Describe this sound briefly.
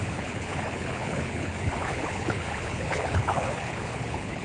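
Outdoor swimming pool ambience: a steady wash of water with light splashing from swimmers and faint distant voices.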